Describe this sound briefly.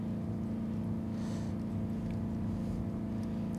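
A motor running steadily in the background: a low hum at a fixed pitch that does not change.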